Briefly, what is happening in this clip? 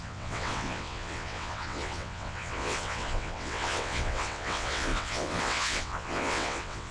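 Footsteps in waders splashing through shallow seawater over a steady wash of water, with irregular louder splashes.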